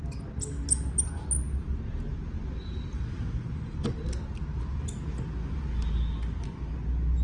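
Scattered small clicks and taps of tools and parts being handled during a phone screen replacement, a few sharper ones about half a second in, over a low steady hum.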